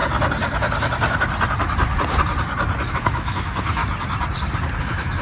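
Yellow Labrador retriever puppy panting, faint, quick and even, tired from retrieving in humid weather.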